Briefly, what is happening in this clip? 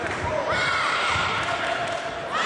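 Voices shouting across a large, echoing sports hall during a children's taekwondo bout, with repeated dull thuds from kicks and footwork on the mats.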